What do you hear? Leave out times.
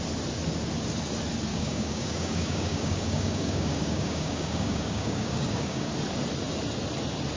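Steady outdoor background hiss.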